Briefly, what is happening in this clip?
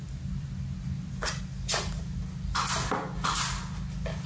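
A kitten scuffling in a cardboard box makes a series of short, scratchy rustles and scrapes against the cardboard, heard over a steady low hum.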